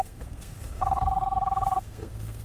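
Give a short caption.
Mobile phone ringing with a two-tone ring.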